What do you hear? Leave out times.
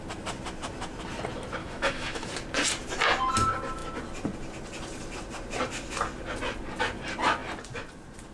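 Golden retriever panting quickly and sniffing as she searches.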